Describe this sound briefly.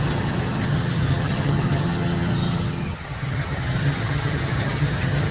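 Road traffic: motor vehicles running on the road.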